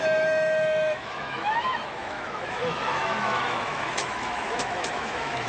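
Stadium crowd chatter with nearby voices talking, and one steady horn blast lasting about a second near the start.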